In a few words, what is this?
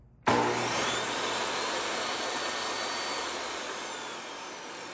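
table saw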